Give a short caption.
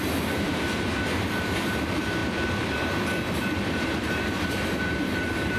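Freight train's tank cars and covered hoppers rolling past at a steady pace: a continuous rumble of steel wheels on rail with a few sharp clanks, and a thin steady high tone over it.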